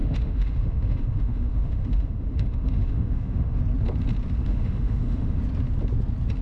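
Wind buffeting the microphone of a camera carried on a moving bicycle: a steady low rumble, with scattered faint clicks.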